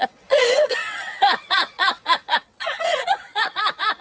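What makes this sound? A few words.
laughter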